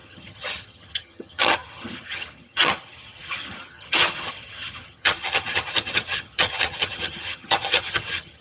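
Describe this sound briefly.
Steel shovel digging into loose, gritty soil: a few scattered scrapes and thuds.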